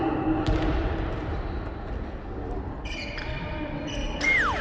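Basketball being dribbled on a hardwood gym floor, the bounces thudding and echoing in the hall. Near the end come high sneaker squeaks on the hardwood, one of them a quick falling squeal.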